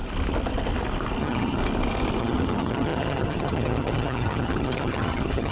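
E-mountain bike ridden over a rough, rocky trail: a steady low rumble of wind buffeting the microphone, with quick clattering and rattling from tyres and bike on the rocks.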